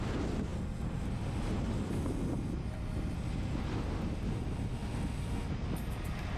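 Wind buffeting the microphone of a car driving along packed beach sand, over a steady low rumble that swells and eases every second or two.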